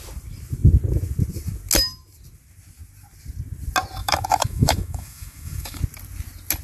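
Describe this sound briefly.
Sharp metallic clicks and clacks of a Derya MK-12 semi-automatic 12-gauge shotgun being loaded with slug shells and its action handled.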